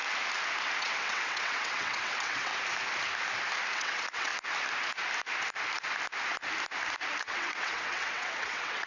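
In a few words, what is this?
applause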